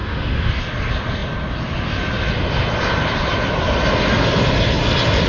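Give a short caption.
Airliner's engines passing low along the runway.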